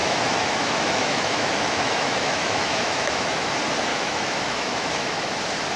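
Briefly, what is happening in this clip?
Steady wash of ocean surf in a rocky cove heard from the cliff high above it, mixed with wind.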